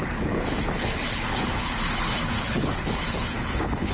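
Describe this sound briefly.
Boat engine running steadily under wind and water noise.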